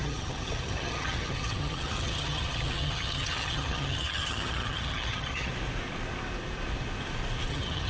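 Wind buffeting the helmet camera's microphone while skis slide and scrape over packed snow, the scraping hiss strongest about two and a half to four and a half seconds in.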